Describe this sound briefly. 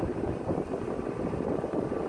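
Wind buffeting the microphone on a ship's open bridge wing, gusting unevenly.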